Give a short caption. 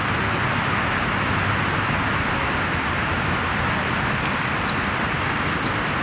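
Steady outdoor rumble and hiss.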